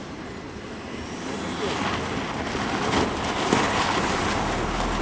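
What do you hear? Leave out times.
Volkswagen Tiguan engine revving as the SUV drifts on packed snow, its spinning tyres hissing and throwing up snow.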